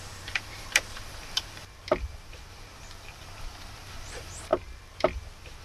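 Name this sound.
screwdriver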